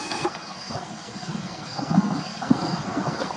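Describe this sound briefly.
A lion chewing on a warthog carcass: irregular crunches and clicks of teeth on flesh and bone.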